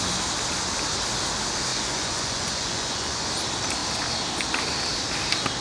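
Steady outdoor background noise, an even hiss, with a few faint clicks.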